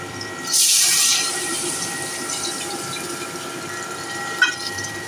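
Water poured from a bowl into a steel pot of hot oil and sugar: a loud splashing rush about a second in, then a steady hiss.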